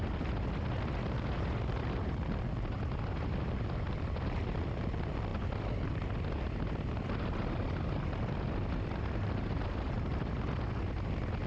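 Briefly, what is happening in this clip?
1967 Triumph Daytona T100R's 500cc parallel-twin engine running steadily under way at road speed, with wind rushing over the microphone.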